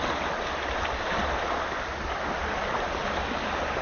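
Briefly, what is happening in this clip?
Steady wash of water sloshing and splashing as a herd of African elephants wallows in a muddy dam.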